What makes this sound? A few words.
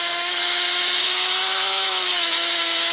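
motorcycle engine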